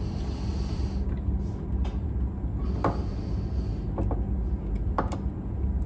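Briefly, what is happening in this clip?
Scattered small metallic clicks and taps of spacers and nuts being fitted onto cassette-deck potentiometer shafts.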